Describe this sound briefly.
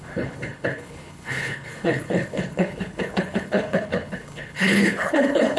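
A man laughing.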